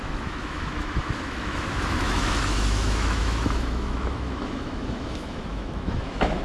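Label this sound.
car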